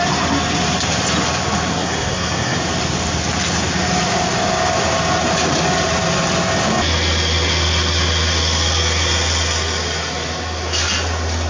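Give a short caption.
Diesel engine of a CAT 305E2 mini excavator running steadily as it works.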